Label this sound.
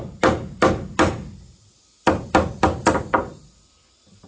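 tool blows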